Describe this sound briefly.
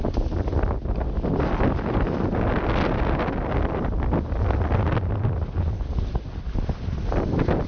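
Wind buffeting a moving action camera's microphone, with the steady hiss and scrape of a snowboard sliding and carving over groomed snow.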